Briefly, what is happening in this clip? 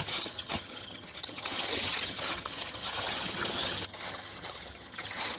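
Irregular rustling and crackling of leaves and vines being handled.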